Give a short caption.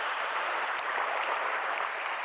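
Sea surf washing against a rocky shoreline: a steady rushing hiss without breaks or pauses.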